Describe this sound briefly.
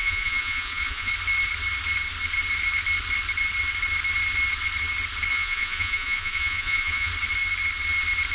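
Steady cabin noise inside a single-engine light aircraft in flight: an even hiss of engine and airflow with a thin, steady high whine running through it and a low rumble underneath.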